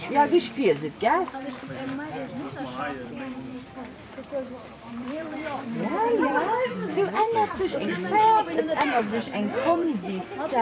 Hosingen, Luxemburg - Hosingen, nature park house, summer fair, consistance change
Auf dem Sommer-Familienfest des Naturpark Hauses an einem Zeltstand für chemische Versuche. Die Versuchsleiterin und Kinderstimmen.
At the summer family fair of the nature park house at a tent with chemical examples demonstrations. The voice of the instructor and kids.